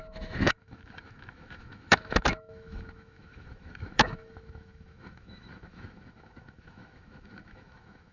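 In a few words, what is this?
fishing reel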